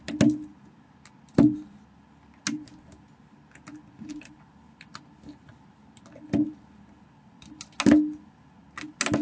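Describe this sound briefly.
Plastic building bricks being pressed onto a baseplate and onto each other, one at a time.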